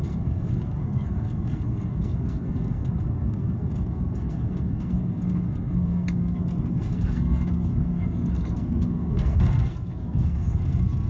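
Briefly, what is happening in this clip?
Steady low roar of an Airbus A340-300 cabin on landing.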